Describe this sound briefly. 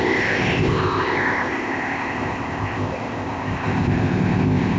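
Highway traffic passing.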